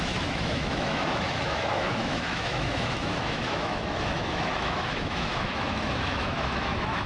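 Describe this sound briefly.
Jet engines of an Air Berlin Airbus A320-family airliner at takeoff thrust during its takeoff roll: a steady, even rushing noise with no distinct tones.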